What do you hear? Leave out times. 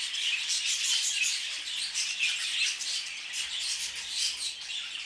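Budgerigar chattering and warbling without a break, a dense run of high chirps, clicks and squeaks, with a few soft low thumps.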